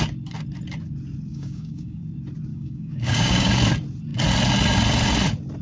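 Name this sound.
sewing machine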